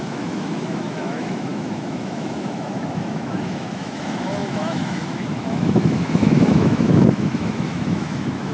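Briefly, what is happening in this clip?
Heavy ocean surf breaking and washing up a sand beach: a steady rushing.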